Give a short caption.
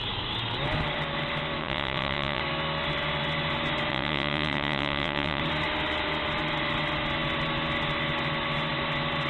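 WLtoys toy quadcopter's small electric motors and propellers whining loudly, heard up close from its own onboard camera.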